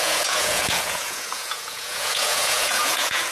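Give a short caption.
Mutton frying in oil in an open pressure cooker, sizzling steadily while a steel ladle stirs it, with scattered clicks and scrapes of the ladle against the pot.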